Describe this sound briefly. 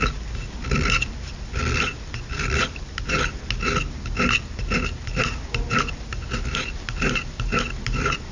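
Hand skiving blade shaving curls off the back of vegetable-tanned leather on a granite slab.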